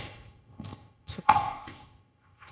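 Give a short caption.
John's Welding hand-crank firewood bundler in use: a few sharp knocks and clatters of the wood and steel frame.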